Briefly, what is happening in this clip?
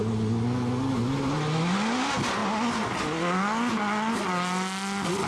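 Rally cars driven hard one after another: engines revving up and falling back through the corners with gear changes, the sound jumping abruptly from one car to the next, with tyres squealing at times.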